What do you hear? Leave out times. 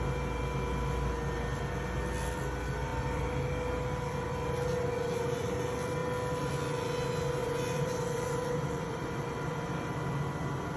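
Laguna PX20 thickness planer running with a steady hum and a held whine while a board feeds through its cutterhead.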